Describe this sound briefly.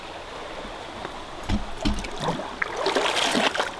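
Small creek flowing steadily.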